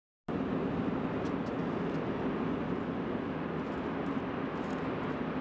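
Steady low rumble of metro station ambience with a hum underneath, cutting in about half a second in after a moment of silence.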